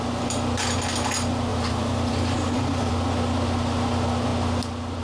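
Light clicks and taps of small craft scissors handling a strand of pearl beads, a quick cluster about half a second in and one sharp click near the end, over a steady low hum.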